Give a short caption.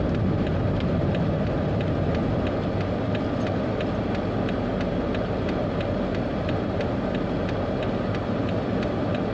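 Car cabin noise while driving.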